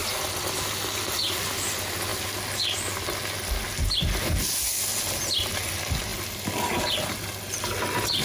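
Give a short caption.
Hot spiced oil sizzling as quartered lemons are stirred into it with a wooden spoon in a pot.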